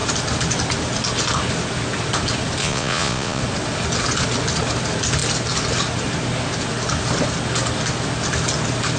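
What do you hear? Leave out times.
Typing on a computer keyboard: a steady run of light key clicks.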